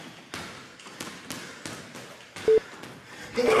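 Boxing gloves punching a heavy bag in a steady string of hits, about three a second. Near the end come two short beeps about a second apart, then a man laughing.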